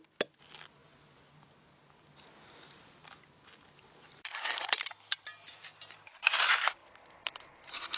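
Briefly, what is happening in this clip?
Hand-crafting sounds on wood.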